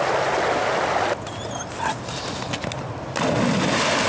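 About three seconds in, a German Shepherd puppy plunges into a river with a sudden loud splash, followed by churning, rushing water as he drives through it.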